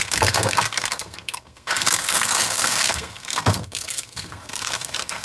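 Clear plastic kit bag crinkling and rustling as the styrene sprues inside are handled, in irregular crackly bursts with a short pause about one and a half seconds in.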